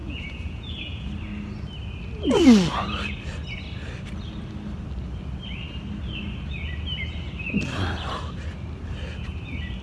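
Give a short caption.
Night insect chorus: rapid, repeated high chirping that never stops.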